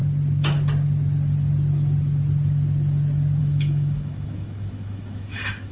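A steady low machine hum, like an appliance or motor running in a room; its higher of two tones cuts off a little over halfway through, leaving a weaker hum. A few faint clicks and knocks come through, one about half a second in and a cluster near the end.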